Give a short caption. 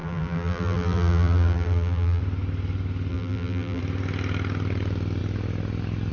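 Motorcycle engines running hard as bikes ride through a bend past the roadside, one pass after another.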